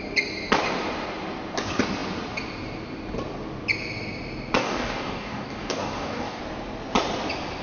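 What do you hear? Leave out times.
Badminton rally.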